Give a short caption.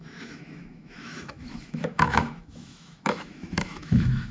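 Tailor's chalk scraping in short strokes along a pattern master ruler on jacket canvas, marking a seam allowance.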